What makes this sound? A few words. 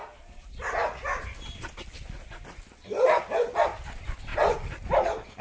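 dog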